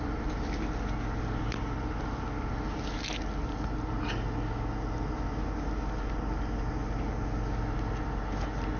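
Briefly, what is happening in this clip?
Steady mechanical hum with several fixed tones, with scattered clicks and short rustles of fabric as a sock or compression sleeve is pulled onto a foot close to the microphone.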